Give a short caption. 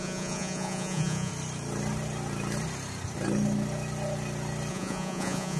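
Groundhog KH14G mini excavator's engine running steadily while the machine moves, with several brief knocks.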